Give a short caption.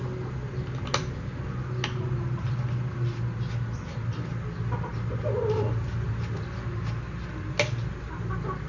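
Scattered sharp metallic clicks and light knocks as hands seat a welding-wire spool on the hub of a Daiden MIGi 130 MIG welder and tighten its locking nut, over a low steady hum. Bird calls in the background.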